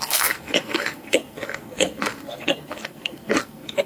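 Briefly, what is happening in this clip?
Close-miked chewing of a mouthful of pizza: many short, irregular wet and crunchy mouth clicks.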